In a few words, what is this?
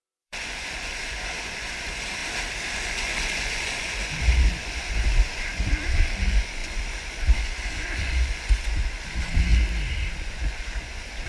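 river rapid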